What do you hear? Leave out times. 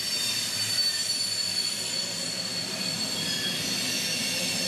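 CSX coal train's hopper cars rolling past, a steady rumble of steel wheels on rail with high, thin wheel squeals that come and go.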